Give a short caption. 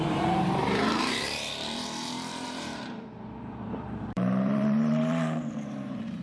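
Sports car engines revving and accelerating away, one car after another. Several rises in engine pitch are heard as the cars pull off.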